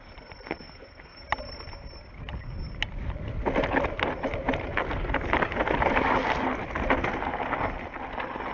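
Mountain bike tyres rolling and sliding over loose stones on a steep trail descent, with rattling clicks of stones and bike. It grows much louder about three and a half seconds in and drops off near the end.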